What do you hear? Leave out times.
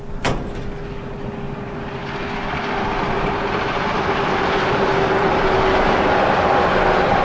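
Power drill driving a screw through the overlapping ribs of two metal roofing panels to hold them together.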